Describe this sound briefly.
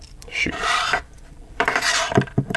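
Small screws and plastic housing parts of a Mares Genius dive computer being handled and screwed back together with a precision screwdriver.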